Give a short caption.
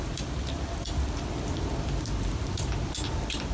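A kitten chewing dry cat kibble.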